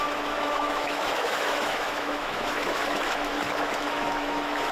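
River current running around a person wading across in rubber hip boots, with the swish and splash of legs pushing through the water about a second in and again near the end.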